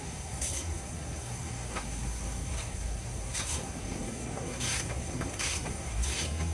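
Socket ratchet being worked on a nut in short strokes, giving several separate ratcheting rasps about a second apart, over a steady background hum.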